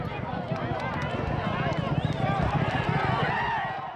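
Spectators shouting and cheering, many voices at once, over the drumming hooves of two racehorses galloping on a dirt track.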